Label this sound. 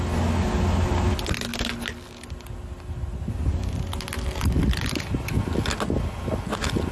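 car tyre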